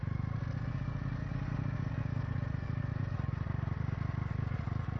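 Motorcycle engine running steadily at a cruising pace while riding along an unpaved dirt track, with road and wind noise over the engine's low, even pulsing.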